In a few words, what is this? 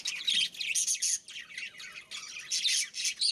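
budgerigar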